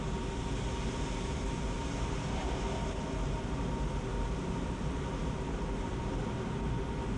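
Steady low hum and hiss of a laboratory fume hood's extraction fan, unchanging throughout.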